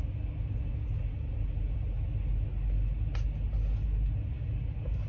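Steady low rumble of an idling truck engine heard from inside the cab, with a faint click about three seconds in.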